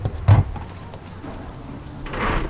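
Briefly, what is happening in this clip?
Irregular clicks and knocks of cooking utensils working at a food stall, over faint background chatter.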